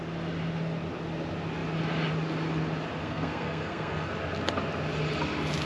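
Steady low mechanical hum over a constant rushing background, with one short click a little before the end.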